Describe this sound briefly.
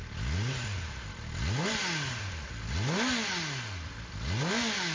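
Kawasaki ZX-10R's inline four-cylinder engine on its stock exhaust, warm, being blipped repeatedly from idle.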